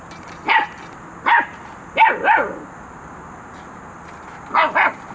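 Xoloitzcuintli puppy giving six short, high barks: two single barks, then a quick pair, and after a pause another quick pair near the end.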